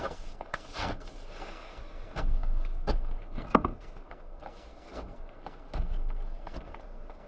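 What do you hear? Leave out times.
Masonry handwork on a stone wall: a trowel scraping and tapping against stone and mortar.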